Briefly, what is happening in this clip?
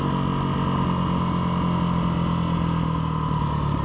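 A 2001 Yamaha WR250F's 250 cc four-stroke single-cylinder engine running under way, its revs rising and falling with the throttle and the gear changes.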